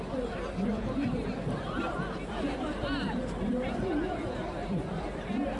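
Several people talking at once: indistinct, overlapping chatter with no words clearly made out.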